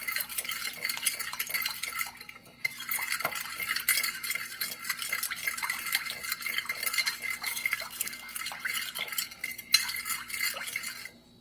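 Metal spoon stirring sugar-and-salt water in a white ceramic dish, with rapid small clinks and scrapes against the dish. There is a short pause about two and a half seconds in, and the stirring stops just before the end.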